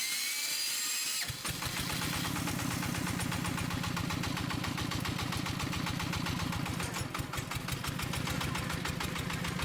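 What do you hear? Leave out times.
Single-cylinder diesel engine of a homemade farm truck starting.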